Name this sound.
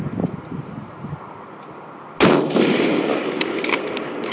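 rifle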